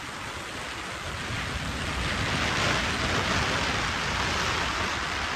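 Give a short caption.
Airstream rushing over the microphone of a phone held out of a glider's cockpit in flight, a steady hiss.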